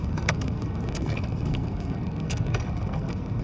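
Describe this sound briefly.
Small Torx screwdriver turning screws back into a sheet-metal radio chassis: scattered faint metallic clicks and light scrapes, over a steady low hum.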